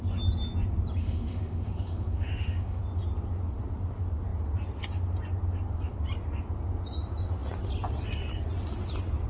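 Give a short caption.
A crow cawing in short calls now and then, over a steady low rumble.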